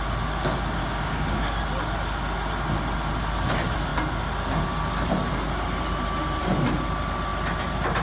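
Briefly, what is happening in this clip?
Caterpillar D8N bulldozer's diesel engine running steadily at low speed on the lowbed trailer, with a thin steady whine through most of it and a few sharp knocks now and then.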